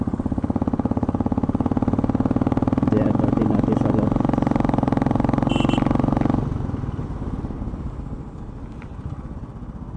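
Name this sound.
motorcycle engine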